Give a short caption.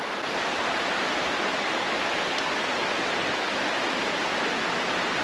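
Creek water running steadily over a small riffle, a constant rushing hiss.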